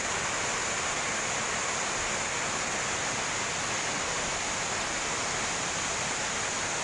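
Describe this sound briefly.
Small waterfall falling onto rocks.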